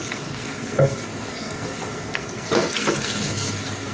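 Steady hiss of water running from a kitchen tap, with a few short knocks over it, the loudest about a second in.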